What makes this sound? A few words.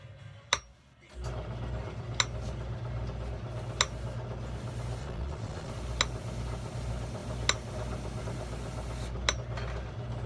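electric motor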